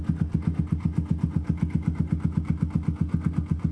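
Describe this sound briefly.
Keeway CR152's single-cylinder four-stroke engine idling steadily with an even, rapid putter, just after starting, its repainted and heat-wrapped exhaust elbow freshly refitted.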